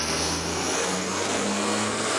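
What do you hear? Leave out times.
Audi S4 running on a chassis dynamometer.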